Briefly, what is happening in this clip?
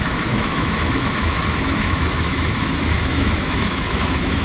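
Trimming tool shaving clay from the foot of a plate spinning on an electric pottery wheel: a steady scraping hiss over the low hum of the wheel's motor.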